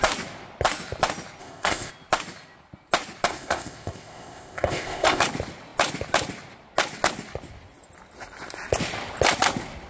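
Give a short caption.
A competition pistol firing rapidly during a practical shooting stage, about twenty shots, mostly in quick pairs. Short pauses fall between the strings.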